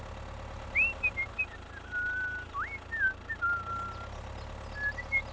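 Someone whistling a short tune of separate sliding notes, some gliding up and some held, over a steady low engine-like hum.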